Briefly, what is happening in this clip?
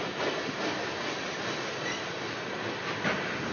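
Freight cars rolling past on jointed track, wheels clicking over the rail joints with some wheel squeal.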